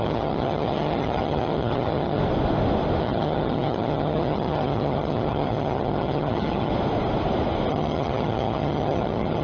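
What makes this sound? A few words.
ocean waves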